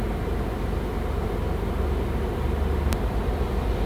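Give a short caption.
A pickup truck idling, heard from inside the cab as a steady low rumble.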